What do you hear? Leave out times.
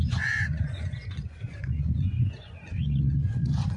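Crows cawing.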